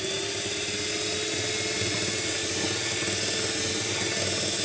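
Electric hand mixer running steadily, its twin beaters whipping an egg-based cake batter while carrot purée is folded in. The motor note rises a little in the first couple of seconds, then holds steady.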